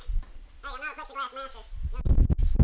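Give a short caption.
A man's voice muttering in two short bits.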